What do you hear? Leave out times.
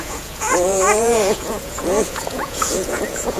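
Newborn Kurdish Pshdar puppies whimpering and squeaking while they nurse.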